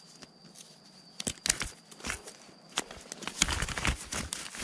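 Footsteps and handling noises: scattered knocks and scuffs, with a denser run of heavier thuds and scrapes about three and a half seconds in.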